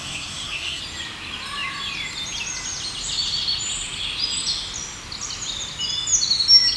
Mont-Saint-Guibert, Belgique - In the woods
Recording of the birds during springtime, in the woods of Mont-St-Guibert. There's a lot of wind in the trees.
Mont-Saint-Guibert, Belgium, 20 May 2017